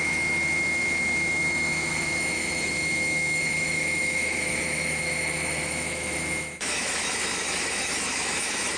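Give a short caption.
Borewell drilling rig and its air compressor running steadily: a low engine hum with a high, steady whine.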